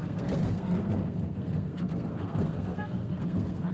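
Small ride-on zoo train under way, heard from inside an open carriage: its engine makes a steady low drone that holds throughout.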